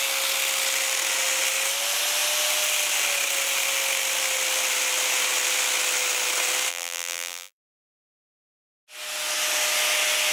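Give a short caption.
An angle grinder with a thin abrasive cut-off disc cuts into steel square tube, a loud steady hiss over a held motor whine.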